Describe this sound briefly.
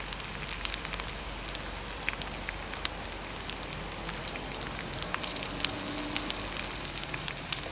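Pepper rice sizzling in a hot pan: a steady hiss thick with small crackling pops.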